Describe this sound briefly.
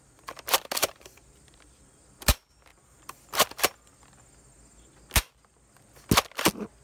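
Airsoft guns firing, a pump-action shotgun and a scoped bolt-action rifle.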